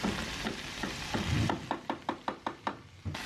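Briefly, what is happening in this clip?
Chicken pieces, sliced mushrooms and flour sizzling in hot oil in a frying pan as they are stirred with a wooden spatula.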